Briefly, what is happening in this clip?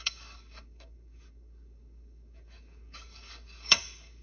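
Steel strap damper plate pivoting on its bolt over the air holes of a steel stove door, scraping and rubbing against the metal.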